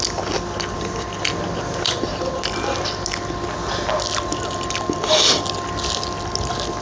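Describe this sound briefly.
Close-miked mouth sounds of a person eating rice and curry by hand: chewing with scattered short, crisp clicks of biting, including bites of a raw green chilli. A faint steady hum lies underneath.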